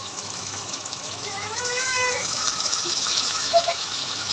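Raw chicken pota (gizzards and offal) sizzling in hot mustard oil in a kadhai, a steady hiss that grows louder about two seconds in as the meat's moisture hits the oil.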